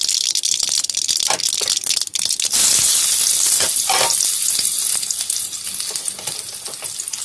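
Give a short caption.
Mustard seeds popping and crackling in hot oil in a steel pan, the crackle thickening into a steady sizzle.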